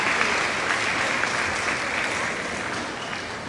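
Spectators applauding a won point, with many scattered claps that gradually die away.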